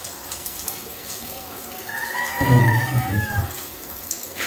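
Shower water running and splashing on a wet puppy in a tiled stall. About two seconds in, a drawn-out pitched call rises over it and lasts about a second and a half.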